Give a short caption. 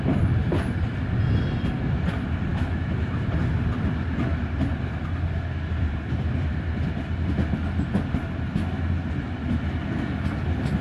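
Passenger train running along the line, heard from on board: a steady rumble of wheels on rails with irregular clicking as the wheels pass over rail joints.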